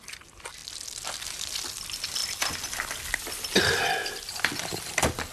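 Crackling crunch of a charred, brittle lump being crushed and crumbled in bare hands. It starts faint and grows louder, with a sharper burst of crunching about three and a half seconds in.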